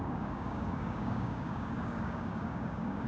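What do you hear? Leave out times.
Dense multi-lane expressway traffic.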